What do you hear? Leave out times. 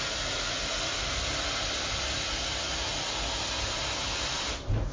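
Water running steadily from a kitchen tap, probably to measure out water for the recipe.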